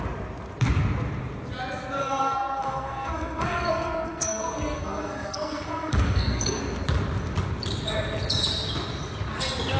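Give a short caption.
Basketball bouncing on a hardwood gym floor during a game, with repeated sharp thuds and short high sneaker squeaks, echoing in a large hall. Players' voices call out at times.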